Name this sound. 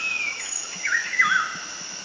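birds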